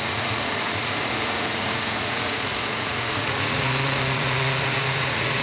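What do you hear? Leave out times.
Metabo electric drill running steadily at speed, spinning a wooden rod that a fixed blade in a clamped jig is shaving round.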